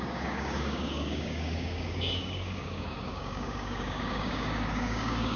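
Motor vehicle engine and road noise: a steady low engine hum under a haze of road sound that grows a little louder toward the end.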